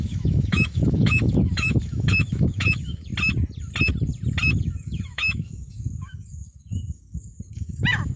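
Female francolin (teetar) calling: a quick series of about ten short, sharp notes, roughly two a second, then after a pause a single longer note falling in pitch near the end, over a steady low rumble.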